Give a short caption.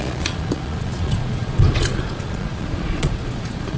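Close-miked eating of fufu and chicken stew by hand: wet chewing and mouth noises, with many short sharp clicks scattered throughout.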